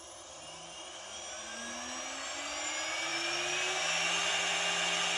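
A 2.2 kW air-cooled CNC spindle spinning up under its VFD to 24,000 RPM. Its whine rises steadily in pitch and grows louder over the rush of its built-in cooling fan blowing through the motor, then levels off at full speed about four seconds in.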